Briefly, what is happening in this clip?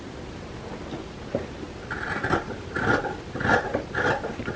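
Sewing scissors cutting through the fabric seam allowance of a stitched point, trimming it down.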